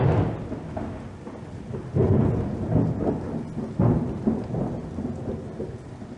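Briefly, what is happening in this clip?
Thunder over steady rain.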